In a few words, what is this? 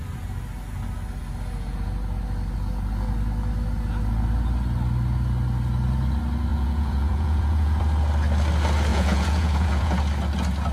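bulldozer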